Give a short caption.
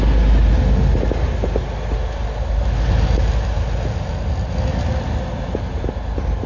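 Car driving along a wet road, heard from inside the cabin.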